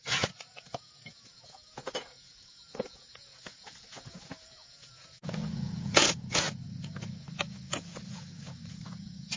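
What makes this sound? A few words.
impact wrench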